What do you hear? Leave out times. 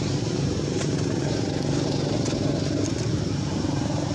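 Steady low rumble of motor traffic.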